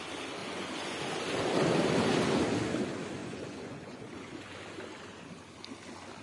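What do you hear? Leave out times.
Small sea waves washing against the shore rocks.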